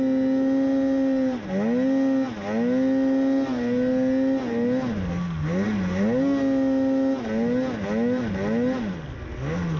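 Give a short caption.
Mountain snowmobile engine held at a steady high pitch under throttle in deep snow.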